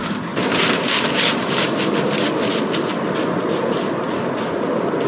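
Quick footsteps crunching through dry fallen leaves, growing fainter as the walker moves away.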